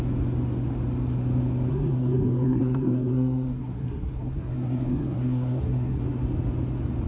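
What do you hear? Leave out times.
Honda Prelude's swapped G23 four-cylinder engine heard from inside the cabin, pulling up through the gears.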